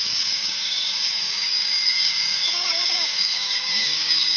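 DeWalt circular saw running steadily as it makes a shallow pass along the edge of a wooden board, cutting a lap joint, with a steady high-pitched whine.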